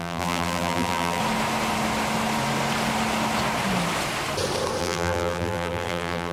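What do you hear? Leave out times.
Motorboat engine running steadily, with wind rushing on the microphone and water noise.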